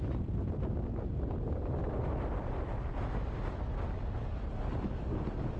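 Wind buffeting the microphone: a loud, steady low rumble of noise with no distinct events.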